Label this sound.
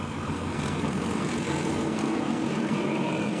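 train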